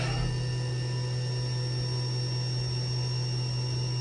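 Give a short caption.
Haas CNC vertical mill running a solid carbide end mill through 12L14 steel: a steady machine hum with a high spindle whine and a few short swishes.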